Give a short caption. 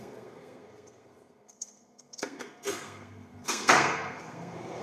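Geared traction machine of a 1980s Schindler freight lift, driven by a variable-frequency drive: its steady high whine falls away as the car slows to a stop. A few sharp clacks follow while it stands.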